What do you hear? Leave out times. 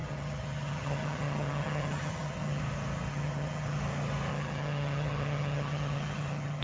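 Pressure washer engine running steadily under the hiss of the wand's spray striking the dome.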